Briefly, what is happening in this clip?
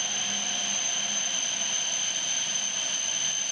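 Hokuriku Shinkansen train approaching the station: a steady rushing noise with high, steady whining tones.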